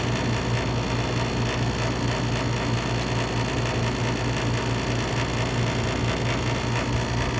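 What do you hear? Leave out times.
Dometic rooftop RV air conditioner running, with a steady compressor and fan hum under a buzzing, rattling racket from the compressor's copper refrigerant lines vibrating against the unit.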